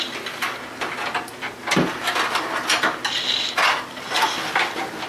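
Screwdriver loosening the screws on a PC case's expansion-slot covers: irregular small metallic clicks and scrapes.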